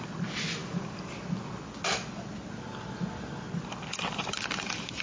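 Scattered short clicks and ticks over a low steady hum, with one sharper click about two seconds in and a quick run of faint ticks near the end.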